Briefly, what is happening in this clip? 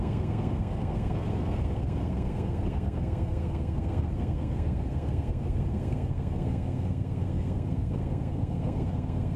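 Motorcycle engine running at a steady cruising pace, with wind and road noise rushing over a camera mounted on the bike.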